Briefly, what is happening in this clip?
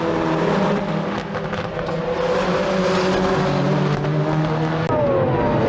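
Racing car engines running hard at high revs as cars pass on the circuit.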